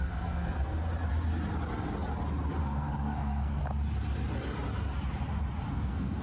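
Steady low rumble of a car's engine and road noise, heard from inside the cabin while driving.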